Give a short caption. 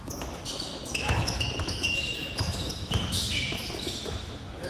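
Youth basketball game in a gym hall.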